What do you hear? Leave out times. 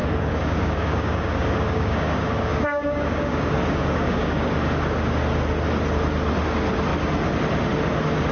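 Class 43 HST diesel power car engines running under power as the train pulls out, with the Mk3 coaches rumbling past over the track.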